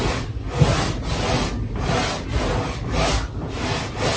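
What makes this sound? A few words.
paintbrush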